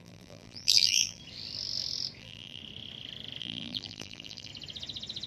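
Caged canary singing: a sharp loud call about half a second in, a held high whistle, then trills, turning into a fast rolling trill from about three and a half seconds in.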